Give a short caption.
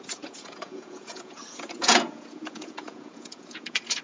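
Scattered light taps, clicks and rustles of hands handling sheets of paper, transparency film and test prints on a table.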